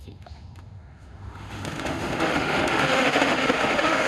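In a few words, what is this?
blender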